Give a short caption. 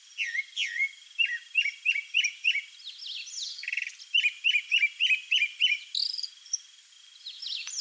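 Wild birds chirping in short, rapid series of high notes, several bouts following one another with short gaps, over a thin steady high tone.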